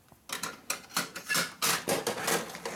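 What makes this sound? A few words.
metal tools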